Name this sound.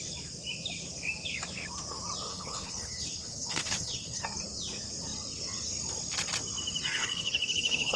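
birds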